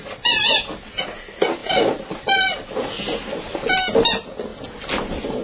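Chihuahua puppy giving short, high-pitched squeaks several times during rough play, the clearest about half a second in, at the midpoint and twice near the two-thirds mark.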